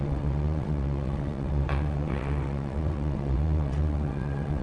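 Steady low background hum, with a single sharp click about two seconds in.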